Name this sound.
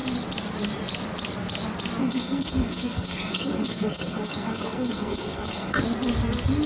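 bird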